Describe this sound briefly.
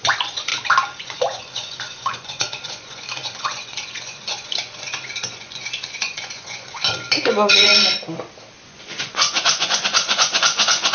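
A metal spoon stirring batter in a glass bowl, clinking against the glass.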